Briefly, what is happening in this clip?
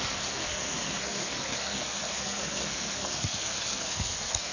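Steady hiss of hurricane rain and wind, with a few sharp taps.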